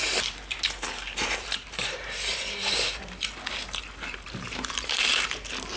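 Eating sounds: chewing and crunching raw cabbage leaves, with hands squishing and mixing curry and rice. The sound is an irregular run of short clicks and crunches.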